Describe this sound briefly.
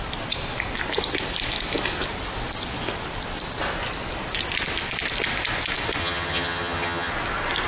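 A young kitten lapping milk from a shallow bowl: runs of quick, small wet clicks and smacks.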